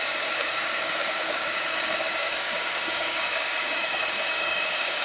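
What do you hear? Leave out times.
Hand-held electric heat tool blowing steadily, drying a wet coat of gesso to stop the colours bleeding.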